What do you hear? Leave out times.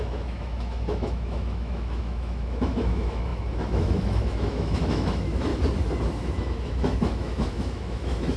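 Hankyu 1000-series electric train heard from inside the car, running with a steady low rumble.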